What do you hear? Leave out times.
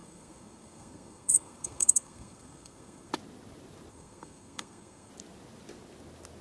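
Dark-eyed junco feeding in a metal seed tray: scattered light clicks and taps of its bill picking at seed.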